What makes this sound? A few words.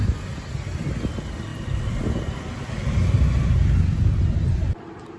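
car interior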